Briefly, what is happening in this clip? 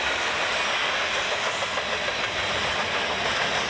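Freight cars of a long train (boxcars, covered hoppers and tank cars) rolling past close by.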